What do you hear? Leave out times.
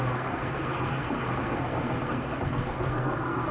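Steady drone of a car travelling at highway speed, road and engine noise heard from inside.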